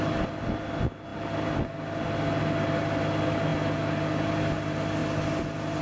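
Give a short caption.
Small boat's outboard motor running steadily under way, a constant pitched hum with a few brief dips in loudness.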